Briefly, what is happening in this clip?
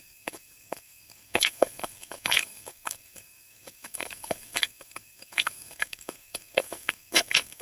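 Close-up sounds of a person eating rice and chicken curry by hand. Irregular wet smacks and clicks of chewing come with the squish of fingers mixing rice on a plate.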